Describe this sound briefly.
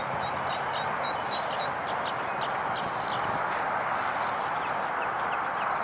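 Many short, high bird chirps and calls over a steady rushing background noise, with a constant thin high tone throughout.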